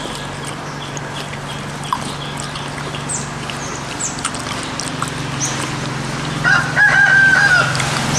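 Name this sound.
rooster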